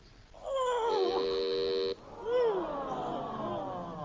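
A man's wordless cries of disgust: a wavering then held wail that cuts off abruptly, followed by a long falling moan that fades away.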